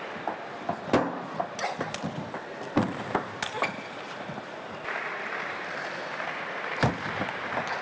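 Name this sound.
table tennis ball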